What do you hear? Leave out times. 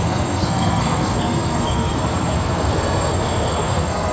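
Outdoor ambience: small birds chirping on and off over a steady background hiss.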